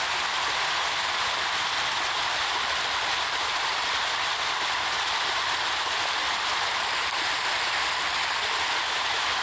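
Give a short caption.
Creek floodwater running over a low-water road crossing and spilling down a muddy bank in a small cascade, a steady, even rush and splash. The creek is still overtopping the road after heavy rain.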